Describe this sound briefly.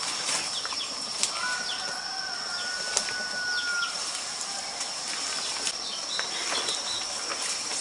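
Outdoor garden ambience: a steady high-pitched insect trill runs throughout.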